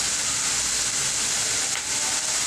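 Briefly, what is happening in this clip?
Chopped onions, green chillies and curry leaves sizzling steadily in hot oil in a nonstick pan as they saute, with a wooden spatula scraping and stirring through them a few times.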